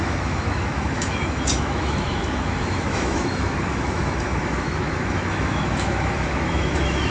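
A few light clicks from metal parts being handled on a scooter engine's cylinder head, over a steady low rumble of background noise.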